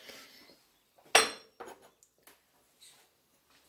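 Metal chainsaw clutch drums with sprockets being handled and set down on a workbench. One sharp metallic clink with a short ring comes about one and a half seconds in, then a few lighter knocks.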